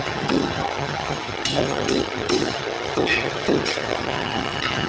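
Butcher's cleaver chopping goat meat and bone: about eight sharp, unevenly spaced chops.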